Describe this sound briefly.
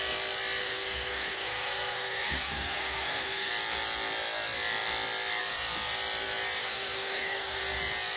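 Corded electric dog clippers fitted with a #3 3/4 blade running with a steady hum, the level rising and dipping as the blade is pushed through a Yorkshire Terrier's coat.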